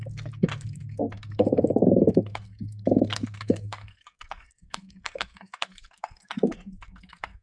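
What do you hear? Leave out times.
Croakers calling underwater, picked up by hydrophones.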